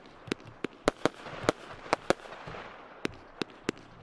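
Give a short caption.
Piromax PXC203 Hadron 100-shot, 25 mm consumer firework battery firing: a rapid string of sharp reports from shots launching and bursting.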